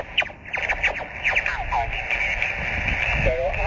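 Icom IC-703 HF transceiver receiving on the 20-meter band through a small external speaker: band hiss with fragments of sideband voices and short falling whistles as the radio is tuned across stations. A clearer voice comes through near the end.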